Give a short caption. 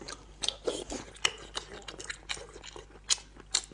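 Close-miked chewing and mouth clicks from a man eating spicy snail meat: a steady, irregular run of short sharp smacks and crunches.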